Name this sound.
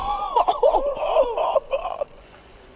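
mountain bike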